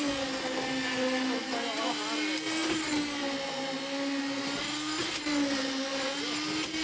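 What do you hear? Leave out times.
Concrete needle vibrator running with a steady high motor whine that dips slightly in pitch now and then as its poker works in freshly poured roof-slab concrete.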